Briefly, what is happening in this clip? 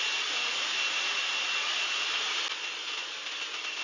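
Hand-held hair dryer blowing, with a steady high-pitched whine over the rush of air.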